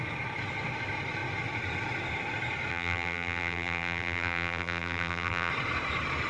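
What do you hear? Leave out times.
OO gauge model trains running on the layout: the wheels of a passing rake of wagons rumble and clatter over the track.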